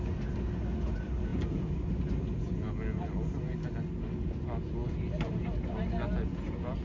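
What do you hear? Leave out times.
A vehicle running, heard as a steady low rumble with a faint constant hum, while voices talk indistinctly in the background.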